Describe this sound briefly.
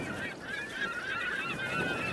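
A flock of birds calling, honking like geese, over a steady rushing noise like surf.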